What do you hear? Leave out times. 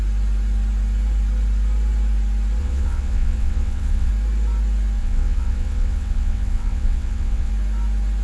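Steady low rumble and hum inside the car's cabin, unchanging throughout.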